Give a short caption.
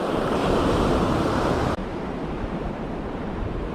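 Ocean surf breaking and washing up a sandy beach: a steady rush that swells and eases as the waves come in.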